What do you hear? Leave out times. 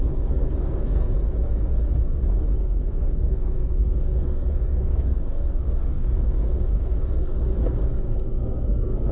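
A car driving on a snow-covered road: a loud, steady rumble of engine and road noise, heavy in the low end.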